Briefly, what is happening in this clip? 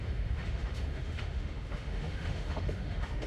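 Freight cars rolling past on the rails: a steady low rumble of steel wheels.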